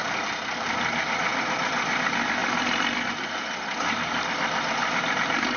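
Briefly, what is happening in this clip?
Mercedes-Benz Unimog's diesel engine running at low revs while the truck crawls sideways up onto a concrete slab.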